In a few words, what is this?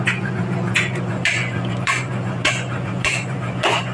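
hammer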